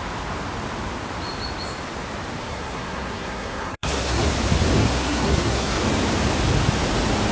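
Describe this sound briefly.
Outdoor park ambience.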